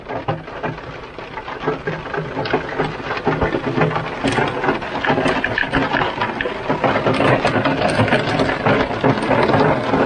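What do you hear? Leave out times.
Heavy rain on a parked car, heard from inside.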